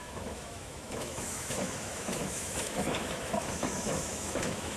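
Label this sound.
steam train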